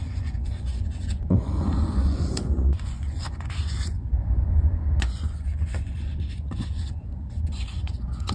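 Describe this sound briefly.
A sheet of origami paper being folded by hand: rustling and scraping as it slides and bends.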